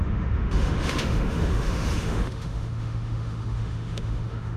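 Wind buffeting the microphone over a steady low hum, with a louder rush of wind from about a second in that stops abruptly partway through.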